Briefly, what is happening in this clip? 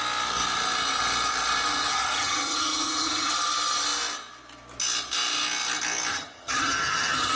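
Wet tile saw's diamond blade grinding into a tile to cut a curved notch, in long loud stretches broken by short pauses as the tile is eased on and off the blade.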